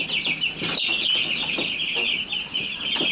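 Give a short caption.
A brooder of young chickens and Bourbon Red turkey poults peeping and chirping without pause, many short high chirps overlapping, with a few light knocks and scratches among them.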